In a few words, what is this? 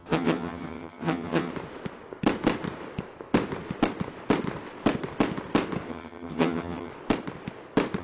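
fireworks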